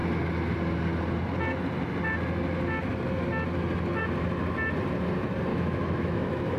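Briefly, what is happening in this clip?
Tracked rice combine harvester, its engine and threshing machinery running steadily as it works through the field.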